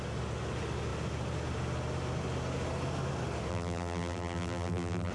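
Engine and road noise inside the cab of a moving military vehicle, a loud, steady drone. The engine note rises about four and a half seconds in.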